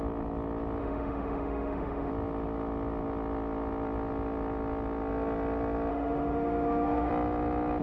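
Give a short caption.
Yamaha MT-10's crossplane inline-four with a decat exhaust, running steadily under throttle.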